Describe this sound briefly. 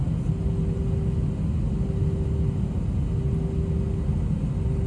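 Airliner cabin noise while taxiing: a steady low rumble from the engines and the rolling aircraft.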